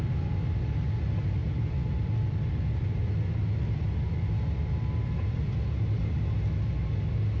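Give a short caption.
Jet airliner accelerating down the runway on its takeoff roll, heard from inside the cabin: a loud, steady low rumble of engines and wheels.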